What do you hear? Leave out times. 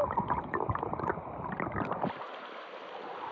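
Fast-flowing stream water heard with the microphone underwater.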